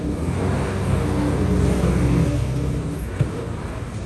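Motor scooter engine passing close by on the street, rising to a peak about halfway through and then fading. A single sharp click follows shortly after.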